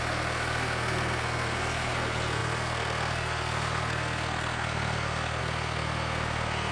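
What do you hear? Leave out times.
Four-wheel-drive Mahindra tractor's diesel engine running steadily while its front loader pushes into a dirt pile.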